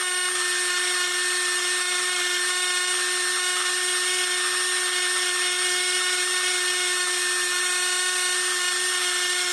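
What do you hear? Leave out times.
Dremel rotary tool running at high rpm through a flex-shaft handpiece, its inverted-cone bit carving grooves into a Glock 19's polymer frame: a steady high-pitched whine that holds one pitch.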